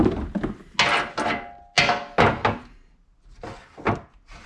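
Several clunks and knocks as a plastic electric radiator fan is handled and set down on an aluminum fan shroud, with one knock about two seconds in leaving a brief ring.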